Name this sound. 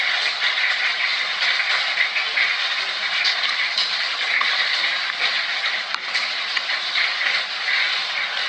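rain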